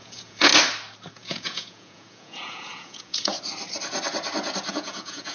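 Watercolor crayon scribbling on printer paper in quick, even back-and-forth strokes, starting about halfway through. A single sharp tap comes about a second in and is the loudest sound.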